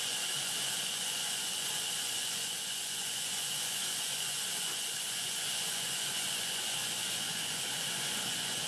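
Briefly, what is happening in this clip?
Large sawmill band saw running, giving a steady high hiss.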